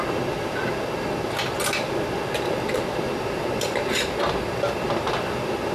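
Light metal clinks and taps of a canning lid and screw band being set onto a hot glass jam jar, several of them between about one and a half and five and a half seconds in. Underneath runs the steady hiss of a boiling water-bath canner.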